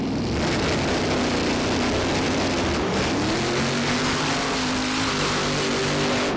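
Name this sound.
race car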